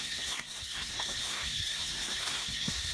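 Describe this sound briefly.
A steady, high insect chorus with rustling and knocks from handling and low wind rumble on the microphone.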